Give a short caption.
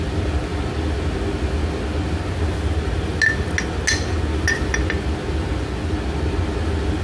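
Glass jar clinking sharply in a few scattered clusters as it is handled, over a steady low hum.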